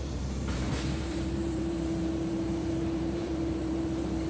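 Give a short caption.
Cat 308E CR mini excavator working: its diesel engine runs steadily under a hydraulic whine that comes and goes as the boom and bucket move, with occasional sharp clanks and knocks as the bucket works among brush.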